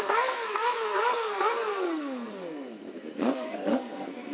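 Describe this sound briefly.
Suzuki GSX-R sport bike's inline-four engine revved hard in a burnout.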